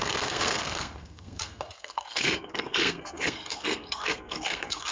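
Foil snack bag rustling as a hand reaches in, then crisp Poca roast-chicken puffed snacks crunched between the teeth, about two or three crunches a second.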